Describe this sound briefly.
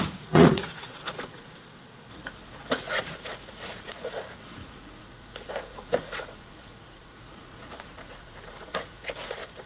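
A few loud hammer blows drive a steel stitching chisel through thick vegetable-tanned leather on a granite slab. Faint clicks and rustles of hand stitching follow.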